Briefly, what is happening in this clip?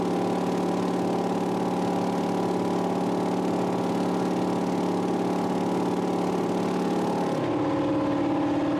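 Mr. Deburr vibratory tumbler running, its tub of abrasive media shaking as it smooths the layer ridges off 3D-printed parts: a steady machine hum.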